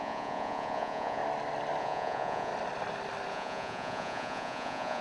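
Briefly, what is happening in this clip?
Yamaha outboard motor running steadily as it drives a long wooden riverboat along, with the rush of water along the hull.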